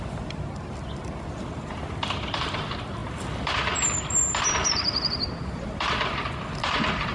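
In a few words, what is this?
goat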